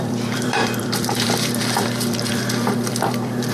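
A plastic-gloved hand rolling a chicken thigh through a thick yogurt-based dip in a glass bowl: soft stirring and squishing with a few light clicks, the sharpest about half a second in, over a steady low hum.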